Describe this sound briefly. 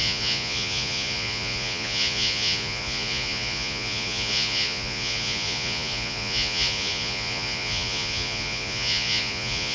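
Night chorus of crickets and other insects: a steady high trill underneath.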